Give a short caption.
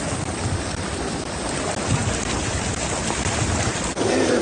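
Steady rush of water flowing over rocks in a shallow mountain stream, an even, continuous hiss.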